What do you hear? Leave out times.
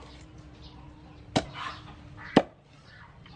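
Meat cleaver chopping raw chicken on a wooden chopping board.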